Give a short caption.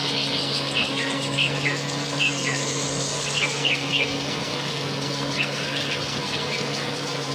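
Small birds chirping in quick downward-sliding notes.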